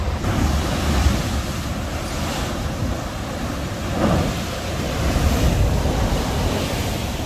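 Sea surf surging and churning in a narrow rock chasm, a steady rushing with a low rumble that swells about four seconds in, with some wind buffeting the microphone.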